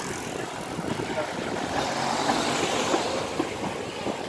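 A car passing close by on a narrow street, its tyre and engine noise swelling about halfway through and then fading.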